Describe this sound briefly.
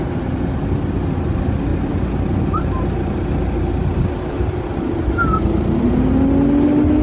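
Car engine and road noise through an open car window.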